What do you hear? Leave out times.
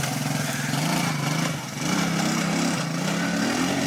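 Honda ATC 185 three-wheeler's single-cylinder four-stroke engine revving unevenly as it pulls through mud.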